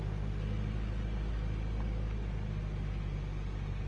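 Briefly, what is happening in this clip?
Loaded Hoa Mai log truck's diesel engine running steadily at low revs as the truck crawls forward, a steady low hum.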